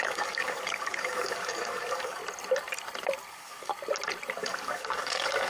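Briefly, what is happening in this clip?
Flowing river water picked up by a camera held underwater: a steady gurgling, trickling rush with scattered small clicks and ticks.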